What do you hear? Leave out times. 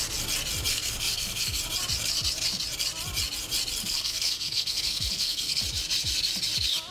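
A Nishida kurouchi petty knife's blade is stroked back and forth on a wet whetstone, making a steady gritty rasp as steel is ground away to remove a chip in the edge.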